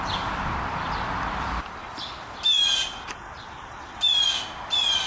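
Blue jay giving three harsh, squawking calls, the first the longest. Before them a rushing noise cuts off abruptly about one and a half seconds in.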